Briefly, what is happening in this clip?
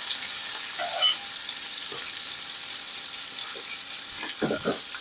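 Pancake batter sizzling in a hot frying pan.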